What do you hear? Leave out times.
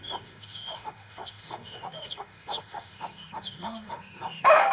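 A brood of berasa chicks peeping constantly in short, falling chirps.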